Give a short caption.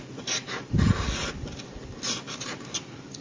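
Scratching the latex coating off a scratch-off lottery ticket: short, repeated rasping strokes.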